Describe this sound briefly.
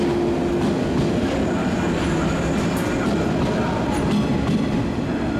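JR 115 series electric multiple unit pulling out and running, with a steady rumble and hum and wheels clicking over rail joints.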